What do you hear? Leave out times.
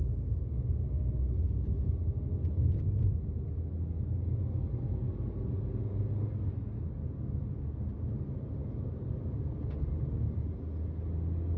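Car engine and road noise heard from inside the moving car: a steady low rumble, with the engine note rising and falling slowly as the speed changes.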